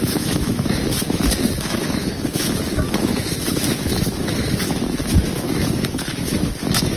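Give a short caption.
Footsteps walking through snow, an uneven run of soft steps with a few sharper knocks, and wind rumbling on the microphone.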